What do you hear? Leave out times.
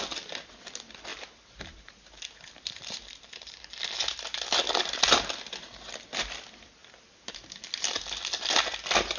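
Packs of Topps Finest baseball cards being torn open and the chromium cards shuffled through by hand.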